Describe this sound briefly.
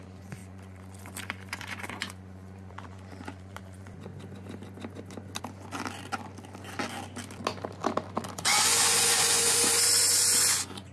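Hand tools working on a motorcycle: scattered clicks, taps and scrapes of a screwdriver and small metal parts.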